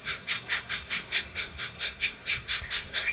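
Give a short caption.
Golden-tailed woodpecker nestling begging at the nest hole.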